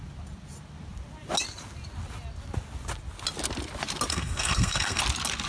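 A golf driver strikes a ball off the tee once, a single sharp crack about one and a half seconds in. From about three and a half seconds in, golf clubs clatter and clink in a carry bag as it is grabbed and carried off at a run, with rapid footsteps.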